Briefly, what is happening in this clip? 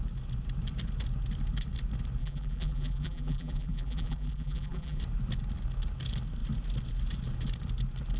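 Motorcycle riding at highway speed: engine drone mixed with wind rushing over the microphone.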